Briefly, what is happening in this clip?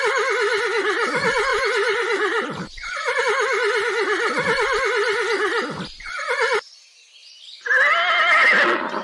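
Horse whinnying repeatedly with a quavering pitch: two long whinnies.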